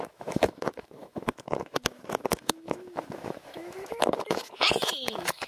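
Rapid clicks, knocks and rubbing of a phone camera being handled close to its microphone, with a brief drawn-out voice sound rising in pitch in the middle and more voice near the end.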